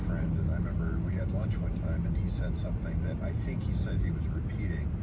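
Car driving on a road: steady low road and engine rumble heard from inside the car, with a faint voice talking over it.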